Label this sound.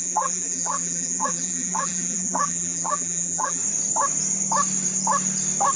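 bird call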